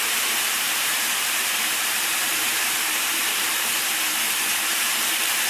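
Chopped tomatoes, peppers, onion and potatoes sizzling in oil in a frying pan, a steady even hiss, with a faint tick near the end.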